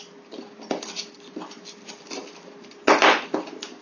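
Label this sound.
impact mechanism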